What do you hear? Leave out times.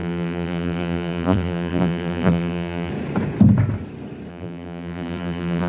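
A steady machine hum with scattered knocks and clicks as OSB sheathing is measured and marked.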